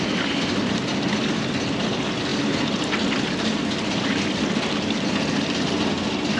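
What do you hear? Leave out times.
Rooftop HVAC units and a kitchen exhaust fan running: a loud, steady mechanical hum with a scatter of faint clicks over it.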